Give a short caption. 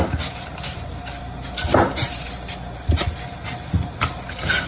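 Chef's knife chopping chili peppers and garlic on a bamboo cutting board.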